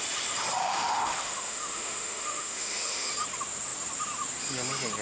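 Grassland ambience: a steady high insect drone with repeated small bird chirps. A short, louder rough call comes about half a second in, and a low, voice-like sound near the end.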